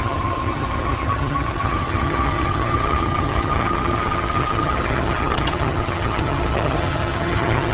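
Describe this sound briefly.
Electric bike motor whining under power, the whine slowly rising in pitch as the bike picks up speed, over a steady low rumble of wind and road.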